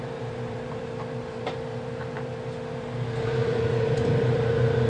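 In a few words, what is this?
airbrush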